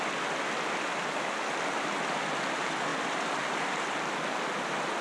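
Shallow mountain creek running over rocks: a steady rush of water.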